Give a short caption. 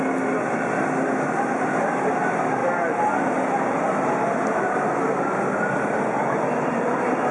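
TTC Bombardier T1 subway train pulling out of an underground station: steady loud running and wheel-on-rail noise with a faint rising whine from its traction motors as it picks up speed.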